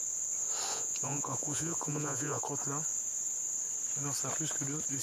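Steady high-pitched drone of rainforest insects, with a voice speaking briefly twice over it.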